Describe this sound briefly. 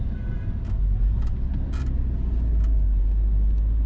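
Motorhome engine and road noise heard from inside the cab while driving, a loud, steady low rumble.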